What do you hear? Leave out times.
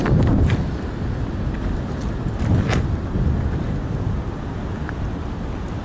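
Beach pebbles crunching and clacking together.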